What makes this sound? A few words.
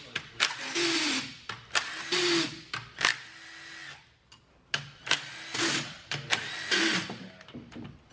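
power tool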